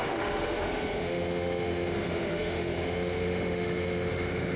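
Single-cylinder four-stroke dirt bike engine running at a steady speed while riding, with a short rush of noise at the start.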